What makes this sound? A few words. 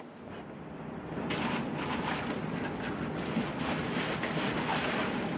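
plastic wrap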